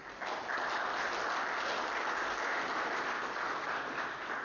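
Audience applauding, the clapping swelling up within the first second and dying away near the end.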